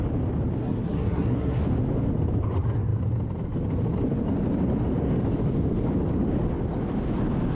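Wodan wooden roller coaster train running at speed on its wooden track: a loud, steady rumble of the wheels, with wind on the microphone. The rumble dips briefly about three and a half seconds in, as the train crests a high point.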